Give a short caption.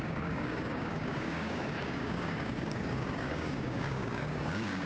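Several motocross bikes racing round an indoor supercross track inside an arena hall, their engines revving up and down continuously as they take the jumps.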